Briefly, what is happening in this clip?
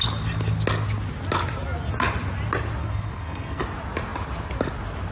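Pickleball rally: sharp pops of paddles hitting a plastic pickleball and of the ball bouncing on the hard court.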